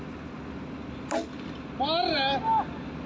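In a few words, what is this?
cricket bat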